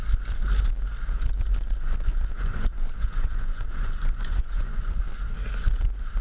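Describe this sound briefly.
Wind buffeting a helmet-mounted camera's microphone as a downhill mountain bike rides a dirt trail, with the bike's rattle and many small knocks from the rough ground.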